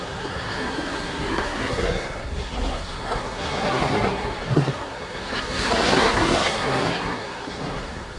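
Small waves breaking and washing up a sandy beach, with wind rumbling on the microphone; one wave swells loudest a little past the middle. A brief knock sounds about four and a half seconds in.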